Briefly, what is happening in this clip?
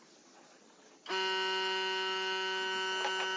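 Gravity-feed air spray gun spraying finish onto wood, a loud steady buzzing tone that starts and stops sharply with the trigger.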